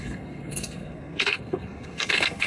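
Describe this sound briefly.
A few sharp clicks and knocks of handling.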